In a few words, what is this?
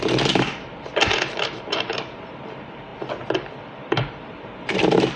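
playing cards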